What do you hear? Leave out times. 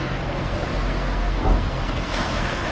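Small sea waves washing steadily onto a pebble beach, with wind rumbling on the microphone.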